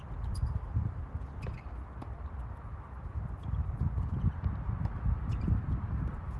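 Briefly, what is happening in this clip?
Tennis balls struck by racquets in a doubles rally on a hard court.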